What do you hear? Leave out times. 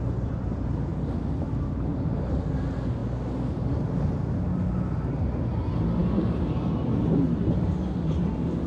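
Motorboat engines running with a steady low drone, mixed with wind buffeting the microphone and the rush of boat wash and waves.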